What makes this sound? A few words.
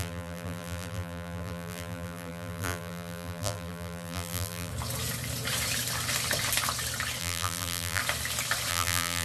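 frying food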